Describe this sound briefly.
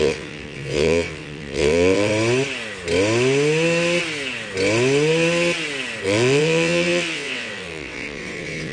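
Stihl FS 250 brush cutter's two-stroke engine, new, revved by repeated throttle blips, each rising and falling back. A few quick blips come first.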